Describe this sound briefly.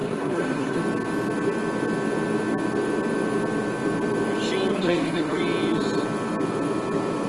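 Craftsman torpedo-style forced-air kerosene heater running at full burn: a loud, steady rush from its fan and burner, with a steady high whine over it.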